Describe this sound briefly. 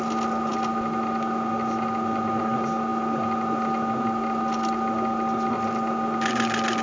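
A steady mechanical hum made of several fixed tones.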